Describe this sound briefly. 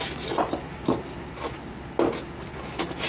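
Irregular plastic clicks, taps and rattles of a wiring connector clip being worked at by hand.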